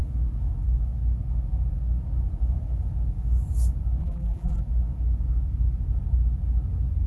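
A steady low rumble, with a brief faint hiss about three and a half seconds in.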